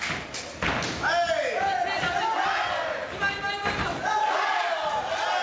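Blows landing in a kickboxing bout: several sharp thuds, the loudest about half a second in and another about three and a half seconds in, over shouts from the crowd and corners.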